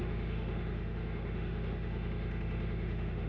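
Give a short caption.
Lifted Chevy Silverado's engine on a cold start.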